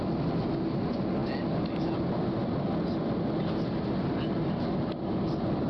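Airliner cabin noise: a loud, steady rush with no breaks.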